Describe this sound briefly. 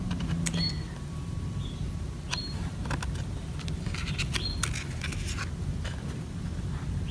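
Oracle cards being handled: faint clicks and rustles of card stock sliding and tapping as one card is moved aside and the next is brought forward, over a low steady hum, with a few brief high chirps.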